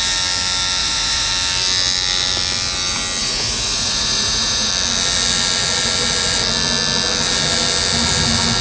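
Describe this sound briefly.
Electric tattoo machine buzzing steadily as it lines a freehand design into skin with a 9-round-liner needle.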